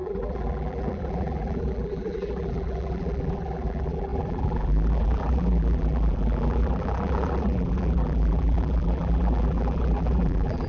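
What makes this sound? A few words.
motorcycle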